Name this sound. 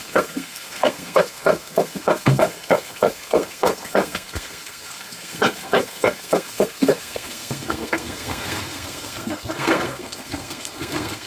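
machete chopping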